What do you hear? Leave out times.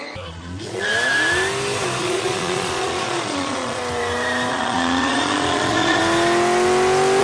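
Burnouts.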